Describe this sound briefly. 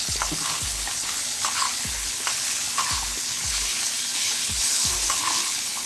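Small spice-coated fish shallow-frying on a flat iron tawa: a steady sizzle of hot oil.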